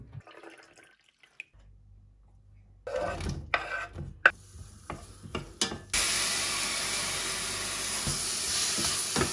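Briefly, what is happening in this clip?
Clicks and metal clinks as the portafilter is locked into a De'Longhi espresso machine.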